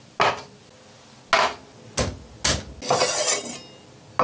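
Knife chopping through a lobster's shell on a wooden cutting board: five sharp strikes, with a longer crackling stretch of shell breaking about three seconds in.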